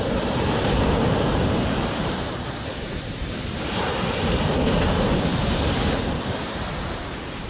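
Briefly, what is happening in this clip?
Sea surf washing up onto a beach, a steady rush of water that swells louder with the incoming waves.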